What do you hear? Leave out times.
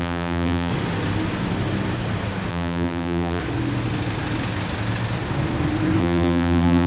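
Road traffic passing close by on a city street.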